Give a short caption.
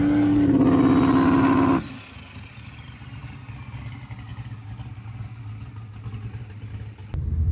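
Turbocharged V8 of a Mustang drag car running at idle with a steady low rumble; later the engine is revved.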